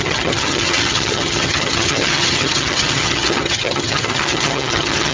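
Heavy hail pelting a car's roof and windshield, heard from inside the cabin: a loud, dense clatter of countless hard impacts.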